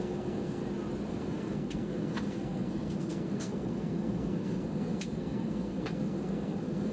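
Steady jet engine and airframe rumble heard inside an Airbus A320 cabin as the airliner rolls along the taxiway, with a handful of light clicks and rattles.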